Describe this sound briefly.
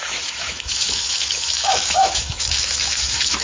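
Water running steadily from an outdoor garden tap and splashing on the ground while a dog drinks from the stream.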